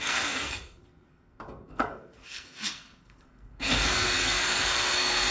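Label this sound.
drill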